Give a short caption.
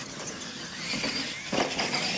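Radio-controlled monster trucks racing on dirt, their electric motors and gears whining, the pitch rising and falling with the throttle. A few short knocks from the trucks over the course.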